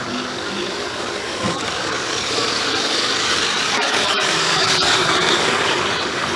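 Model railway train, a Class 50 diesel locomotive hauling coaches, running along the track: a motor hum and wheel rumble that grows louder from about two seconds in as the train approaches and passes close by.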